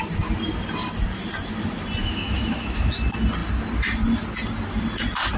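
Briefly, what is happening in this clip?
Eating by hand: scattered sharp clicks and smacks of chewing, and fingers working rice on a plate.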